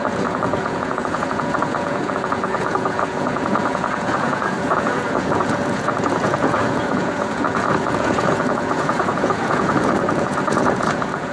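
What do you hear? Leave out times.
Inside a 115-series electric multiple unit while it runs: continuous rattling and clattering, with a steady hum of a few tones underneath.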